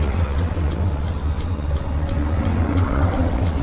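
Steady low rumble of a Roadtrek camper van's engine and road noise, heard from inside the cab while driving.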